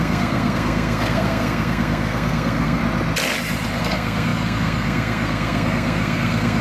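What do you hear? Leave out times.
Heavy diesel engine of earthmoving machinery running steadily.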